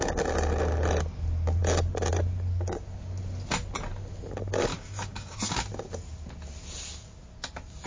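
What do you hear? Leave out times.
Handling noises.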